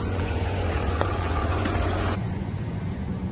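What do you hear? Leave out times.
A vehicle engine idles with a steady hum and a thin high whine.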